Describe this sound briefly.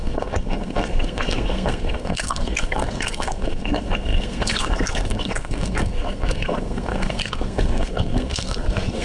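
Close-up eating sounds from someone eating sea snails: chewing and wet mouth smacks, with many sharp clicks throughout.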